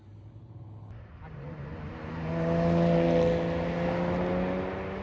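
A Chevrolet Camaro driving past. Its engine note grows louder to a peak about two and a half seconds in and holds a fairly steady pitch as it goes by.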